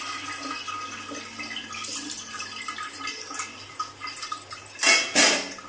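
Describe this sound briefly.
Boiled noodles and their cooking water poured from a steel pot into a perforated steel colander, the water splashing and draining through the holes.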